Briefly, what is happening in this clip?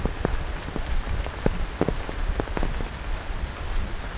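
Heavy tropical rain falling on dense rainforest foliage and a wet dirt trail: a steady hiss with many sharp drop taps scattered through it.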